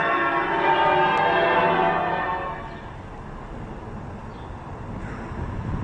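Church bells ringing changes: many overlapping bell tones. They cut off abruptly about three seconds in, leaving a quieter outdoor background with a low rumble.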